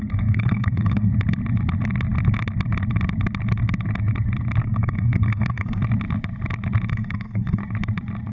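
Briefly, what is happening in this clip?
Mountain bike rolling over a muddy dirt trail, heard through a handlebar-mounted action camera: a loud, steady low rumble of tyre, frame vibration and wind, with a constant fine rattle.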